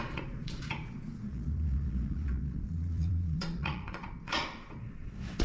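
Metal headset wrench clinking and knocking on the locknut of a tight threaded bicycle headset as it is worked loose: a handful of sharp metallic clicks, with a low steady hum through the middle.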